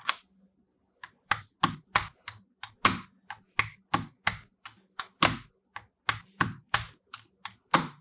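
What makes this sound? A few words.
magnetic balls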